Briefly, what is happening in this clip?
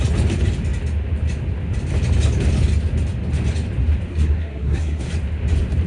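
Electric bus driving on a wet road, heard from inside the passenger cabin: a steady low rumble that swells and eases, with scattered rattles and clicks.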